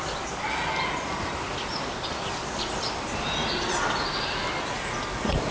Soundscapes > Nature
20251203 baloo pardal car
baloo, car, pardal